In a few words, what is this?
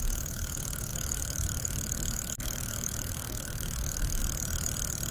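fidget spinner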